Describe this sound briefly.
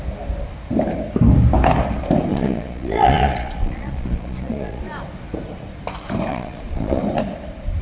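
Padel ball struck by rackets during a rally.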